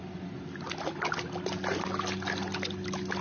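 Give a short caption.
A hand splashing and swishing through muddy water in a plastic basin.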